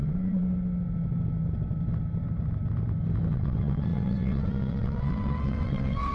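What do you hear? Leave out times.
Ariel Atom's engine heard from on board at racing speed, pulling hard with long rising climbs in pitch, cut off by quick upshifts several times.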